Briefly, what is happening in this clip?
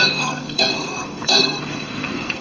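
Metal spoon and fork scraping and clinking against a plate, gathering up the last rice.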